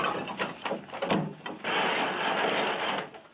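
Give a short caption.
Footsteps crunching on packed snow with irregular scuffs.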